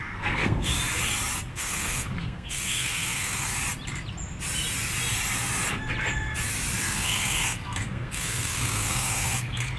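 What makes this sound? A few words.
spray paint can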